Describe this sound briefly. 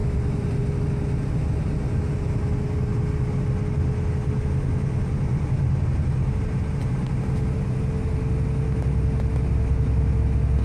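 Steady low rumble of engine and tyres heard from inside a moving vehicle.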